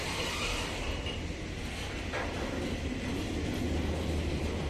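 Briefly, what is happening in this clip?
Container freight train rolling past on flat wagons: a steady rumble of steel wheels on rail, with wheel squeal coming and going. One sharp clank comes late on.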